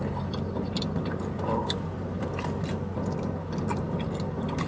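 A person chewing a mouthful of steak-and-cheese burrito, with many small wet clicks and smacks, over a steady low hum.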